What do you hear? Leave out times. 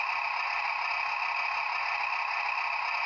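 Sound decoder of a Trix H0 model of the DB class 724 Uerdinger railbus playing its diesel engine running sound at standstill through the model's small speaker: steady and thin, with no bass.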